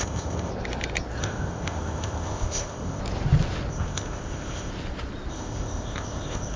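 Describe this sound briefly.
Low outdoor rumble on the microphone with a few scattered light clicks and knocks.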